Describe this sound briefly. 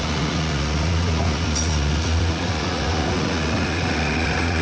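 Articulated Stadtbahn light-rail cars passing at close range on curved street track: a steady rolling rumble with thin wheel squeal from the curve.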